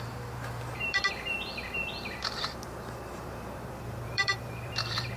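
Smartphone camera shutter sound, a quick double click, heard twice about three seconds apart, with birds chirping faintly in the background.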